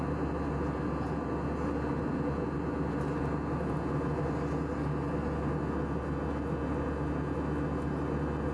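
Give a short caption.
Jet airliner cabin noise in flight: a steady, unchanging drone of engines and rushing air heard from inside the cabin, with a few steady low hums running through it.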